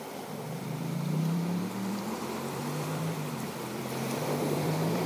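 A motorboat engine droning, rising a little in pitch about a second in and then holding steady, over a constant wash of water and wind noise.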